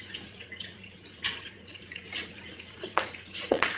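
Soft liquid bubbling and dripping from laboratory apparatus, with a few sharp clicks in the second half, over a steady low hum.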